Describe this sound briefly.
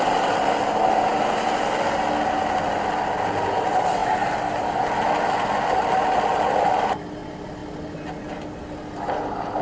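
A pickup truck's engine idling steadily beside a livestock trailer.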